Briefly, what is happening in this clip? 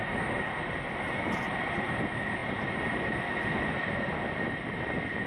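McDonnell Douglas F-15D Eagle's twin Pratt & Whitney F100 turbofans in full afterburner during take-off and climb-out: loud, steady jet noise with a high whine running through it.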